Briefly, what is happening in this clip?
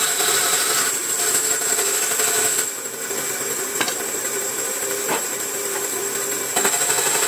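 Band saw running and cutting eucalyptus pallet boards along angled lines, with a steady high whine.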